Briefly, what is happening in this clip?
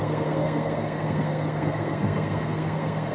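Car driving along an urban expressway, heard from inside the cabin.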